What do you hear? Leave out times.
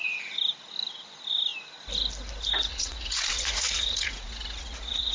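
Cricket chirping in short, evenly repeated pulses.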